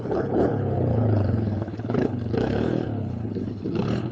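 Yamaha Grizzly 700 ATV's single-cylinder four-stroke engine revving hard under load as the quad wheelies, the pitch rising and falling with the throttle. There are a few short clattering knocks around the middle and near the end.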